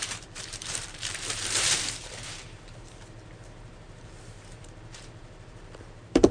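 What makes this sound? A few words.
plastic packaging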